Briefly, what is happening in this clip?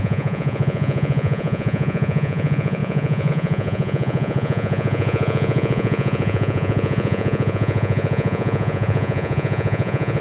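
Small engine of a motorised outrigger fishing boat running steadily under way, with a fast, even beat.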